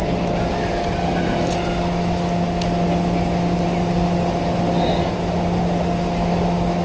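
Steady machine hum from the turning Ferris wheel's drive, one low droning tone that holds level throughout.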